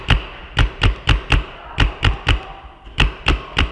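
Paintball marker firing repeatedly at close range: sharp pops in quick strings of three or four shots, about three a second, with short pauses between strings.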